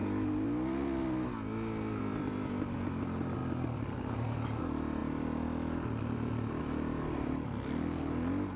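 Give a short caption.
Suzuki DR-Z400SM's single-cylinder four-stroke engine running while riding, its pitch rising and falling as the throttle is opened and closed.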